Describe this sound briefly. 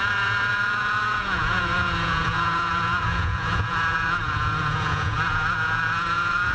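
Two-stroke racing kart engine heard at close range from onboard, its note climbing steadily down the straights. The note drops sharply as the driver lifts for corners.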